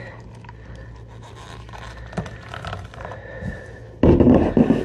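Beer poured from an aluminium can into a clear plastic cup, quiet and faint. About four seconds in comes a sudden loud clatter of knocks and scraping as the cup and can are handled and set down on a wooden table.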